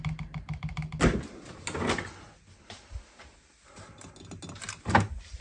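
A rapid, even tapping over a low hum cuts off about a second in. It gives way to handling noise as a fridge is reached into and a red-lidded jar is taken from the shelf, with several sharp knocks and rubbing sounds.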